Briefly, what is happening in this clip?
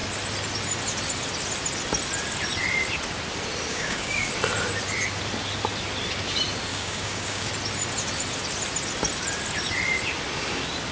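Outdoor ambience.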